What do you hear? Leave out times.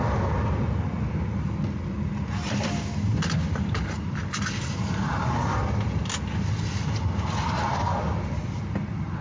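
Steady low drone of a DAF XF truck's engine and tyres heard from inside the cab while driving.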